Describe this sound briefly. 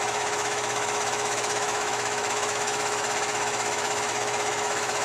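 Film projector running steadily: an even mechanical running noise with a constant hum under it, unchanged in level.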